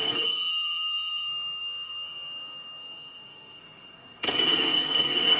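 Telephone bell ringing on a standard ring cycle sent from a line test analyzer. A burst of ringing stops just under half a second in, the bell's tone dies away slowly, and the next burst starts about four seconds in.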